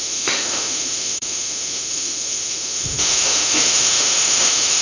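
Onion masala sizzling in hot mustard oil in a kadai: a steady frying hiss that gets louder about three seconds in.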